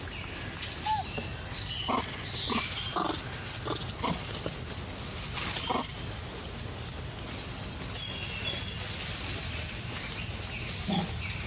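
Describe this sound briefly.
Long-tailed macaques calling.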